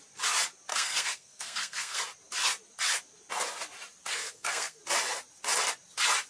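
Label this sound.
trowel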